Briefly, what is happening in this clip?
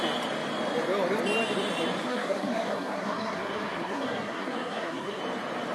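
Humsafar Express passenger train pulling away: the rumble of its coaches rolling on the track fades slowly as it recedes, with indistinct voices of people nearby.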